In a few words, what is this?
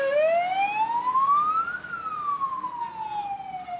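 police siren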